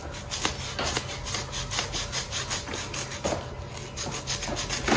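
A utility knife blade sawing through grey foam sponge in a string of short scraping strokes, the strongest near the end. The blade is not very sharp, so it drags through the foam.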